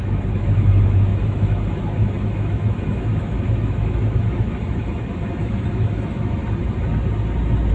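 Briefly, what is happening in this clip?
Engine and road noise heard inside a moving vehicle's cabin: a steady low rumble.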